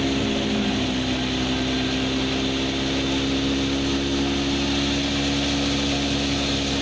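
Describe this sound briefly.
Hudaibiah wheat thresher running steadily at work speed: a constant mechanical hum whose pitch wavers slightly, over the whirr of its drum and sifting fan.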